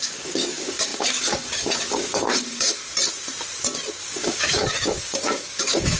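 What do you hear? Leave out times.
Chopped tomatoes and onions sizzling in hot oil in an aluminium kadai, stirred with a perforated metal spatula, with irregular scrapes and clinks of the spatula against the pan.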